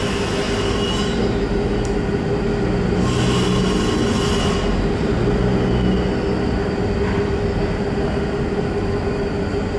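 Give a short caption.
A steady mechanical hum with a constant mid-pitched tone.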